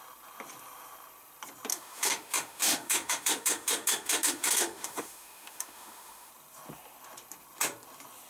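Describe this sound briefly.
Plastic clicks, knocks and rattles from handling a Candy C1040 front-loading washing machine's detergent drawer and controls.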